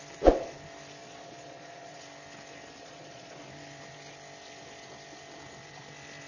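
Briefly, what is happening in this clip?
Small electric pressure washer running steadily, its motor and pump giving a constant buzzing hum while the jet washes a tractor's rear axle housing.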